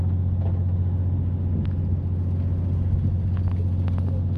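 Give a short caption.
The fishing boat's engine running with a steady low drone, and a few light clicks and taps scattered over it as line and tackle are hauled in over the gunwale rail.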